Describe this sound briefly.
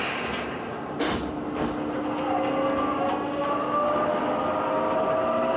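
Tobu 9050 series train pulling away on the Tokyo Metro Yurakucho Line.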